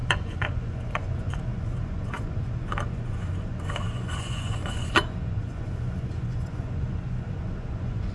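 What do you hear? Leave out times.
Handling noise under the hood as a new spin-on oil filter is threaded onto its mount by hand and a plastic funnel is moved about.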